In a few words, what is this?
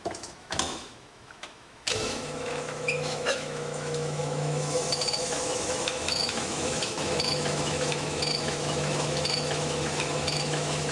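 honing machine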